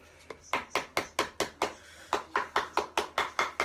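Hammer with its head wrapped in cloth tapping rubber edge trim into the groove along a wooden cupboard panel's edge: two quick runs of sharp knocks, about four or five a second, with a short break about two seconds in.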